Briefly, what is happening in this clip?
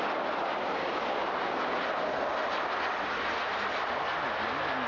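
Embraer 190 twin-engine jet airliner landing, its turbofan engines running with a loud, steady noise.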